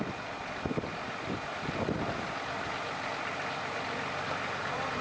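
Modified off-road competition truck's engine running as it crawls slowly over a dirt mound, with wind on the microphone.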